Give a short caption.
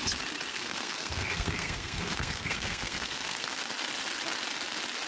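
Rain pattering on the fabric of a Discovery Adventures Lake Tahoe II pop-up tent, heard from inside as a steady hiss of drops.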